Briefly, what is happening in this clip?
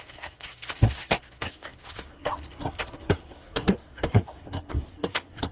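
A long-handled floor brush scrubbing soapy, wet ceramic floor tiles, making irregular scraping strokes and knocks as the head hits the floor.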